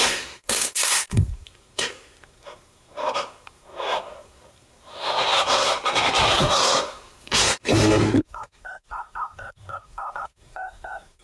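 Irregular scrapes and knocks of handling, then a telephone keypad dialling a number: about a dozen quick two-note touch-tone beeps. A steady tone starts near the end.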